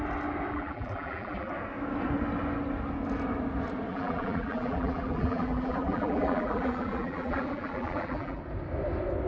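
Twin-engine jet airliner flying low overhead, its engines making a steady rumble with a wavering droning tone.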